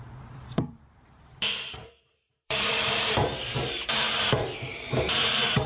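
A sharp click about half a second in, then, after a brief gap, a cordless drill running as it bores small holes through the sheet-metal top of a fuel cell, with several knocks along the way.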